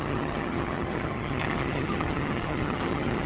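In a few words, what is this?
aircraft cabin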